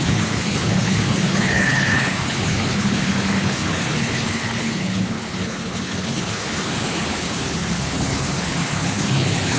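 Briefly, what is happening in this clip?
Steady low vehicle rumble that slowly swells and eases.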